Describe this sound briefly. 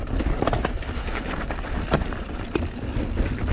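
Mountain bike riding fast down a dirt and rock trail: tyres rolling over dirt and rock, with clicks and rattles from the bike and a steady rushing noise.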